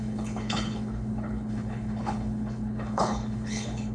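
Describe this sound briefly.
A spatula scraping and tapping salad out of a mixing bowl into a glass dish.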